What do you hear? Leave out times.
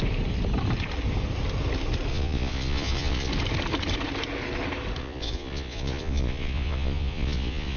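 Mountain bike rolling fast down a dirt and gravel trail: a steady rumble of tyres on the ground and wind buffeting the microphone.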